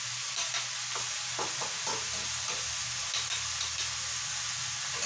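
Pinakbet vegetables and pork frying in a wok with a steady sizzle while being stirred, the spatula knocking and scraping against the pan at irregular moments.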